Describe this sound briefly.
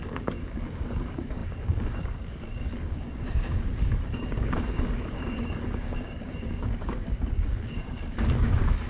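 Mountain bike rolling along a dirt singletrack heard from a bike-mounted action camera: a steady rumble of tyre noise and wind on the microphone, broken by scattered clicks and rattles as the bike goes over rough ground.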